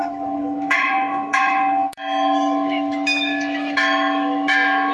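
Large hanging brass temple bell rung by hand, struck about seven times at roughly one stroke a second, each stroke ringing on over the last in a steady low hum with brighter overtones.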